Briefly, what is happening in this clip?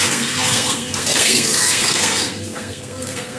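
Fingers mixing and squeezing rice with curry gravy on a plate.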